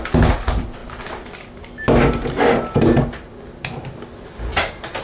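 Hands handling things on a desk: a series of knocks and rubbing. There is a cluster near the start, the loudest knock about one and a half seconds in, another about a second later, and a softer one near the end.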